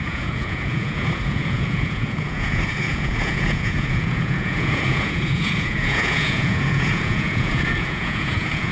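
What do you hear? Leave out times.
Skis sliding and carving down an indoor ski slope's snow, a continuous scraping rush with wind buffeting the microphone.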